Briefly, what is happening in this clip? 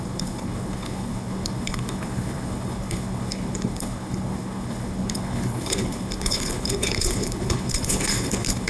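Light metallic clicks and rattles as aluminium extrusion, brackets and small hardware are handled and fitted together on a robot drive rail.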